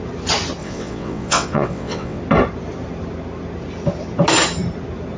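Scattered light clicks and knocks from handling bread rolls and a knife on a cutting board, with one sharp click and then a louder, brief scraping rustle late on.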